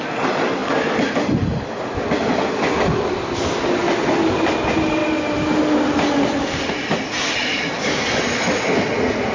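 Orange electric commuter train pulling in along a station platform and slowing: wheels clicking over the rail joints, and a whine that falls in pitch as it brakes.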